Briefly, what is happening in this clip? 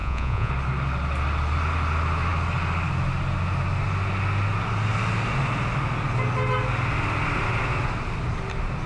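Bus engine running and road noise heard from inside the moving bus.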